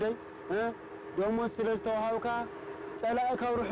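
A man's voice calling out loudly in Tigrinya, in long drawn-out phrases that rise and fall in pitch, in three stretches.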